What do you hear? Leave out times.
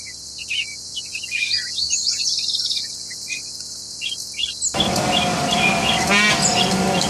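Small birds chirping.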